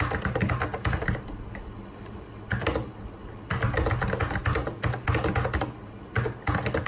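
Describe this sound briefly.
Fast typing on a vintage Apple mechanical keyboard.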